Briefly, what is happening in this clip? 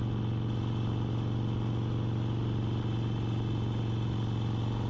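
Motorcycle engine running steadily at cruising speed, a constant low hum that holds one pitch throughout.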